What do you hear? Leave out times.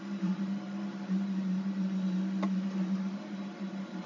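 An electric motor hums steadily.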